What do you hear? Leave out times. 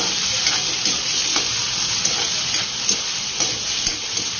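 Diced potatoes sizzling in hot oil in a wok, with a metal spatula scraping and tapping against the pan as they are stirred. A steady hiss, broken by many short clicks.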